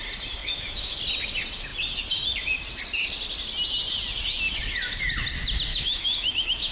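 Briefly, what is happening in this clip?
Ospreys calling at the nest: rapid series of high, whistled chirps, repeated again and again.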